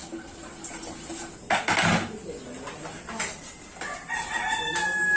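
A rooster crows near the end, one long held call lasting about a second and a half. A brief loud, noisy burst comes about one and a half seconds in.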